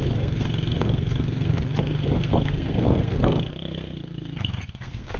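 Small motorcycle engine running steadily, then easing off to a lower, quieter note about three and a half seconds in.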